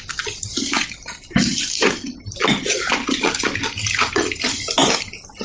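Wet chewing and mouth sounds of people eating boiled pelmeni dumplings: a scatter of short, irregular smacks and clicks at a low level.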